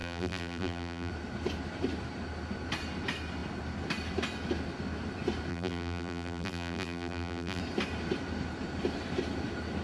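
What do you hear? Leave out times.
Passenger coaches of an express train rolling past.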